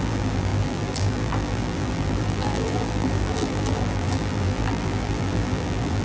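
Light, irregular clicks and taps of a sewing machine's parts being handled while it is set up with a piping foot, over a steady low hum.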